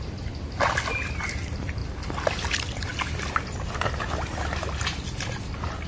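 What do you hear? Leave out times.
Shallow muddy water sloshing and splashing in scattered bursts as a person wades and gropes with the hands along the bottom.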